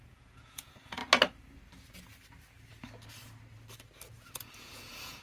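Small crafting sounds: a short, sharp sound from a pair of scissors about a second in, then soft rustling and light ticks as fabric and lace scraps are handled and arranged on paper.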